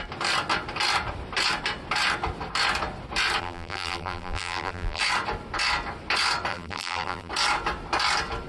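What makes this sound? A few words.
ratchet wrench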